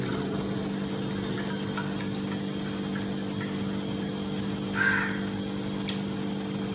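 A low steady hum, with one short bird call about four and a half seconds in and a sharp click about a second later.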